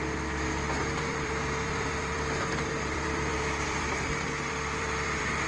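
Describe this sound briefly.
Reed A40 concrete trailer pump running steadily, its engine and hydraulics giving a constant hum with a steady mid-pitched whine.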